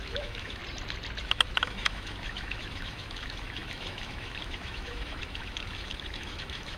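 Water running and trickling steadily in a swimming pool's overflow gutter. A quick cluster of sharp clicks sounds about one and a half seconds in.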